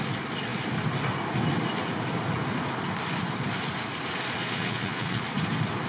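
Steady rushing noise of wind on the microphone, even throughout with no distinct knocks or rustles standing out.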